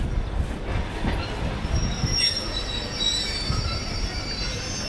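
Passenger train's wheels squealing on the rails as it pulls slowly into the station. There is a steady low rumble throughout, and about one and a half seconds in several thin, high squealing tones join it and hold on.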